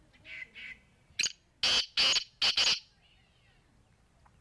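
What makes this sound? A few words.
black francolin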